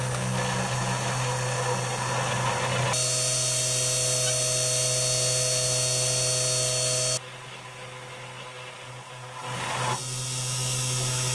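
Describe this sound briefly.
A 3018 CNC router's small spindle motor runs with a steady hum while the engraving bit cuts into a brass plate, with a high hiss from the cut that drops away and comes back.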